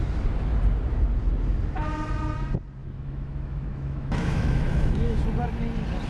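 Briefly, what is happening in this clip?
Steady low rumble of a vehicle moving along the road, with horns honking.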